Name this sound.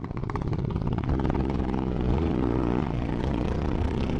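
motorcycle engine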